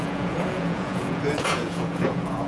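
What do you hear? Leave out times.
Commercial kitchen ambience.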